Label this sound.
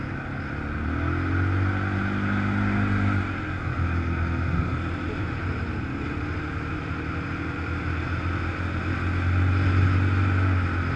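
ATV engine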